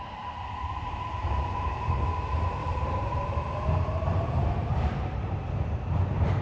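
Toei Mita Line 6500 series electric train pulling away, its Mitsubishi hybrid-SiC VVVF inverter whining: a steady tone joined by a second tone that rises in pitch as the train accelerates. Wheel rumble grows louder beneath it, with a few sharp clacks over rail joints in the second half.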